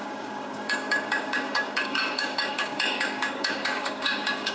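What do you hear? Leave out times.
Chipping hammer knocking slag off stick-weld beads on a steel railroad-track anvil: one knock.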